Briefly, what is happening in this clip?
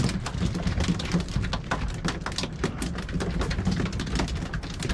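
Irregular patter and splashing of water against a small open boat.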